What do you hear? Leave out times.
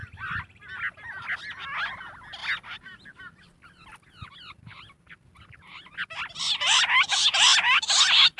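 A covey of bush quail calling: a dense chorus of short, overlapping chirping and whistling notes.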